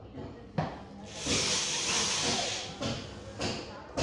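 Corded electric drill running once for about a second and a half, driving a screw into the underside of a chair seat, with a short click just before it.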